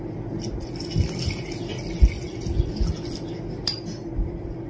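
Water poured from a tumbler into a pressure cooker of chicken masala gravy, splashing, with a few sharp clinks against the pot, the loudest about three and a half seconds in.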